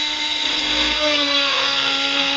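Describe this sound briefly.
Dremel Multi-Max MM40 oscillating multi-tool with a flush-cut metal blade starting up and running steadily while cutting a nail off flush with the wood, going through it easily.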